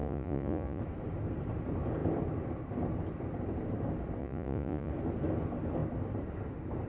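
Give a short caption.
Steady running noise of an electric commuter train at speed, heard from inside the leading car: a continuous rumble of wheels on rail.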